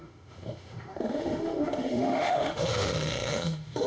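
Dog growling over its food bowl while eating: a food-guarding growl at being bothered during its meal. The growl starts about a second in, swells louder in the middle, breaks off briefly near the end and starts again.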